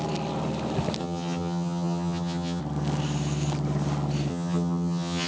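Wind and water slapping around a small fishing boat on choppy water, over a steady low hum, with a few scattered clicks and knocks.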